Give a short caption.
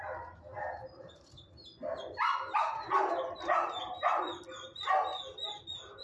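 Shelter dogs barking in the kennels.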